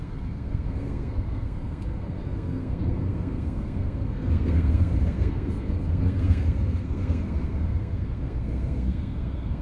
from Xintiandi Station to Yuyuan Garden Station, Binaural recording, Zoom H6+ Soundman OKM II ( SoundMap20131126- 34)